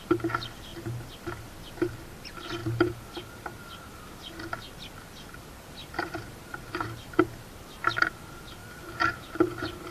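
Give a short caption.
House sparrows pecking and cracking sunflower seeds on a wooden platform feeder.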